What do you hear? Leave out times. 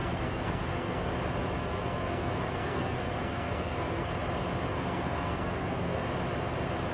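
Steady, loud drone of a ship's engine room, with several constant hums and no change throughout. It comes from the running auxiliary machinery, as the main diesel engine stands stopped with its crankcase doors open for inspection.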